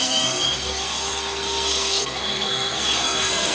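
Table saw running steadily with a high whine while a plywood piece is fed through the blade on a crosscut sled; the whine dips slightly in pitch early on as the blade cuts, with a hiss of cutting noise.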